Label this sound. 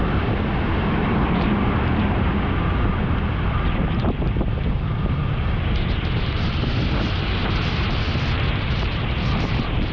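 motorcycle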